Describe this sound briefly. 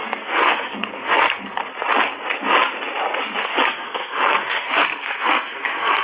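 Crunchy refrozen ice being chewed up close to a lapel microphone.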